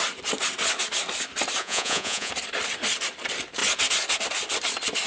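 Medium-grit sanding sponge rubbed by hand in quick back-and-forth strokes over a red plastic ATC200 fender, scouring off the bubbled surface.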